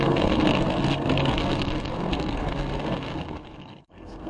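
Steady engine drone and road noise inside a truck cab on a wet freeway. It fades out to near silence about four seconds in, then fades back in.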